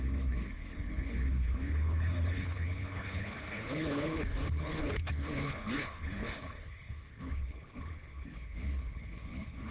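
Dirt bike engine revving up and down over rough ground. The hardest and loudest burst of throttle comes about three and a half seconds in and lasts a second or so, with a sharp knock just after. The engine then drops back to lower, uneven blips.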